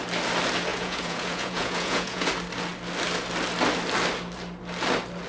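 Shopping bag and plastic packaging rustling and crinkling as clothes are pulled out, a steady rustle dotted with sharp crackles that thins out near the end.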